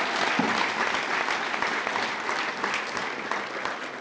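Crowd applauding, the clapping gradually dying down toward the end.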